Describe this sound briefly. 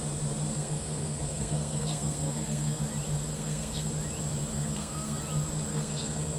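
A steady low hum under a steady high-pitched insect drone, with a few faint short chirps scattered through.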